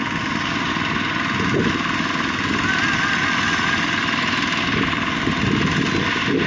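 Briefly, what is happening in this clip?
Single-cylinder diesel engines of two-wheel walking tractors running steadily while hauling trailers loaded with rice sacks through a muddy paddy, with irregular low surges that rise and fall.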